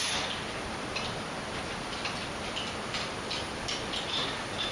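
Small, irregular metal clicks and ticks of a nut and bolt being unscrewed and taken out by hand from a dog wheelchair's frame support.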